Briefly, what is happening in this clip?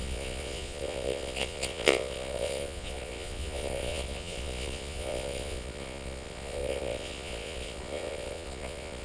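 Mountain bike riding a snowy dirt singletrack, heard from a camera on the bike or rider: a steady low rumble of tyres and wind on the microphone.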